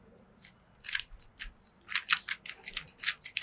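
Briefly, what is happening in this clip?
Plastic 3x3 speed cube being turned quickly with finger tricks: rapid clicking and clacking as the top layer is flicked through U2 double turns.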